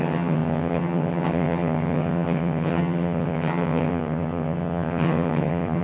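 Mall kiddie-ride train rolling around its small rail track: a steady rumble of the wheels, with a few sharp clicks as the cars go over the rail joints.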